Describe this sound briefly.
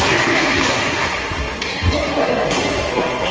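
Badminton rally in a large hall: sharp racket strikes on the shuttlecock.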